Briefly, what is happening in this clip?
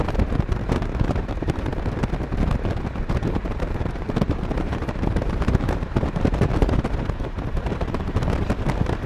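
Wind buffeting on the microphone and road rumble from a moving car, alongside a freight train of autorack cars rolling on the track; a loud, dense crackle with no let-up.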